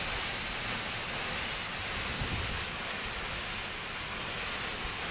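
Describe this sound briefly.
Water jetting out of a dam's open sluice valve and crashing into the river below.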